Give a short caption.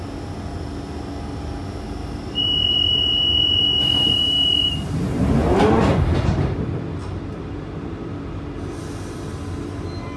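A London Underground 1992 Tube Stock train running, heard from inside the carriage as a steady rumble and hum.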